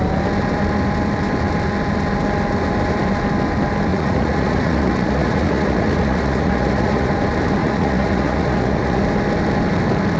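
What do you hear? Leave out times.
Drone's electric motors and propellers running steadily, heard loud and close from a camera carried on the drone itself.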